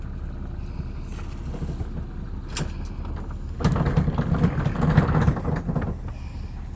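Motor vessel's engine running steadily with a low hum. There is a single click about two and a half seconds in. About three and a half seconds in, the sound grows louder and rougher for roughly two seconds, then settles back.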